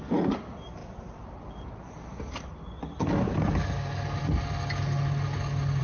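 Diesel fuel dispenser: clunks as the nozzle is handled, then about three seconds in the pump motor starts and hums steadily while fuel is dispensed.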